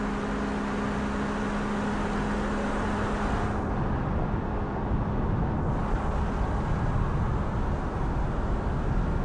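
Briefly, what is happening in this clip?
Car driving along the road, heard from a camera mounted on the hood with wind reduction on: a dense low rumble of road, tyre and wind noise.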